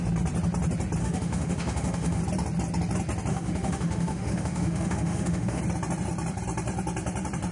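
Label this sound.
V8 engine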